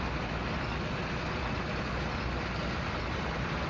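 A 466-cubic-inch hot farm pulling tractor's diesel engine running steadily at the start line while hooked to the sled, with a deep, even rumble.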